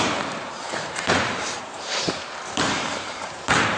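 A basketball hitting the hard court floor, four or five separate thuds at uneven spacing, each ringing on in the echoing hall.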